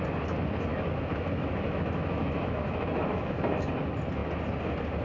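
Steady running noise of a Taiwan Railways DR3000 diesel railcar, heard from inside a passenger car as the train travels through a long tunnel.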